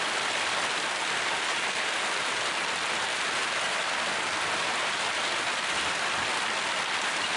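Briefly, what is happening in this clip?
Hailstorm with heavy rain pounding on garden shrubs, lawn and patio: a steady, dense downpour of countless small impacts with no letup.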